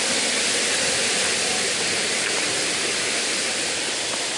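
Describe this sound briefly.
Steady rush of a waterfall and its stream: an even, continuous noise of falling water.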